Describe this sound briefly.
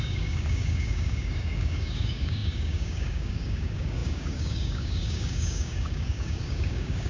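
Outdoor ambience.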